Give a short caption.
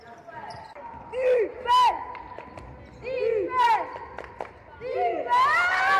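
Live game sound of indoor basketball in a gym hall: a ball dribbling, short pitched squeaks, players shouting, all echoing in the hall.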